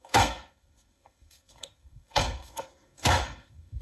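A Tamiya DT-03 1/10 RC buggy thudding onto a tabletop as it is dropped and bounced on its wheels and shocks. There are four sharp thuds: one just after the start, then three in quick succession near the end, the last one faint.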